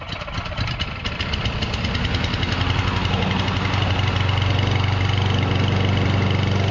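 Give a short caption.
Lawn-Boy Insight mower's Kohler XT7 single-cylinder engine being pull-started.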